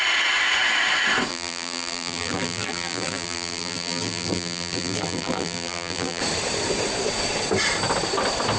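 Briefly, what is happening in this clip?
Steam locomotive running gear in motion.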